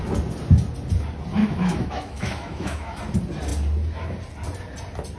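A dog making short vocal sounds while it plays tug with a cloth blanket, with cloth rustling and a few knocks from the scuffle.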